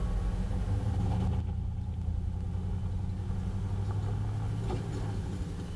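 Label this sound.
crossing bell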